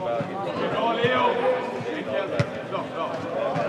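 Players calling and shouting during an indoor football match, with several sharp thuds of the ball being kicked.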